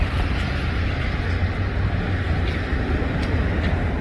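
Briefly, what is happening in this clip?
Outdoor street ambience at a gathering.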